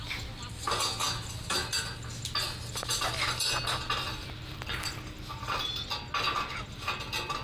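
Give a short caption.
Irregular metallic clinks and knocks of a man climbing down an iron ladder inside a well shaft, over a faint steady hum.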